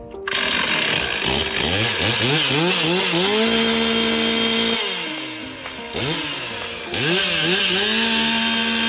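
Chainsaw engine revved up in several quick rising blips, then held at high revs. It falls back, is revved up again a couple of times and held high, and cuts off suddenly near the end.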